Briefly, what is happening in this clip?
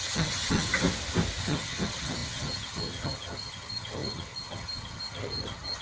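DB class 23 steam locomotive 23 058 getting under way slowly, steam hissing steadily from its cylinders.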